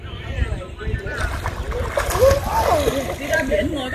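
Voices of people talking in the background at a swimming pool, with a steady hiss that comes up about one and a half seconds in.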